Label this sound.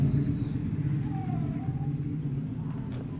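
rumble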